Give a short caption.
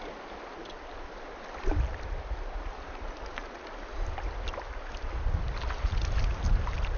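River current running steadily.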